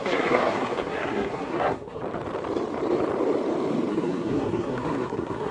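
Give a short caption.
Steady rushing noise of skiing downhill at speed: skis scraping over hard, icy snow, mixed with wind buffeting the microphone.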